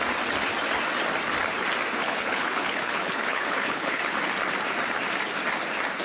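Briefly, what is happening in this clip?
Large audience applauding.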